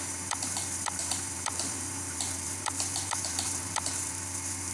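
Computer mouse clicking: about six short, sharp clicks at uneven intervals, over a faint steady low hum.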